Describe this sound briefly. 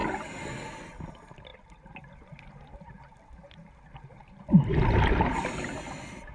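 Scuba diver breathing underwater through a regulator.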